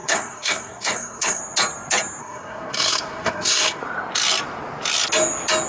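Hammer blows on a wrench fitted to a brake-caliper bolt, knocking the bolt loose, about three strikes a second, each with a high metallic ring. The hammering stops for a couple of seconds of rough scraping, rasping strokes, then starts again near the end.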